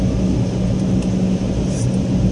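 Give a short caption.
Airliner cabin noise while taxiing: jet engines at idle and the rolling of the wheels make a steady low rumble and hum, with a faint thin whine over it.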